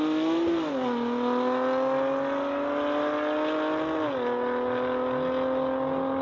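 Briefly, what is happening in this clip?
Two cars launching and accelerating hard side by side: the loud twin-turbo straight-six of a 650 hp Stage 3 BMW M3 F80 with a decat Milltek exhaust, and an Audi RS Avant. Engine pitch climbs through each gear and drops sharply at four quick upshifts.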